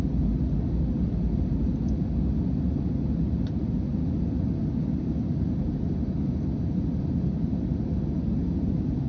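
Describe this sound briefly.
Steady low rumble of an Airbus A320's jet engines and rushing air, heard inside the passenger cabin from a rear window seat as the aircraft climbs after takeoff.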